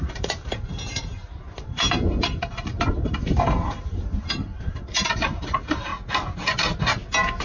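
Steel tyre bar knocking and clinking against a steel wheel rim as a large earthmover tyre is levered off: a hard knock about one and a half seconds in, then a run of sharp metallic clicks, about three a second, in the second half.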